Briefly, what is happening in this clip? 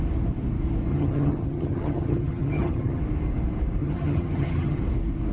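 Running noise inside a moving E5 series Shinkansen car.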